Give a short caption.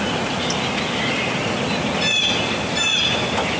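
Birds calling.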